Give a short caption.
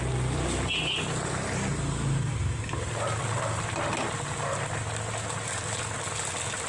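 Chicken adobo with potatoes simmering and bubbling in a pan over a steady low hum.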